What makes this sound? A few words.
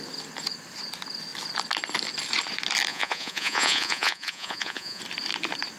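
plastic bag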